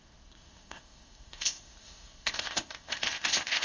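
Light clicks and taps over a low steady hum: a single click about a second in, a short rustling burst past halfway, then a quick irregular run of clicks near the end.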